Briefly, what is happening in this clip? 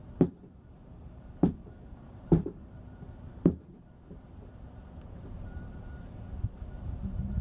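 A series of sharp knocks or taps.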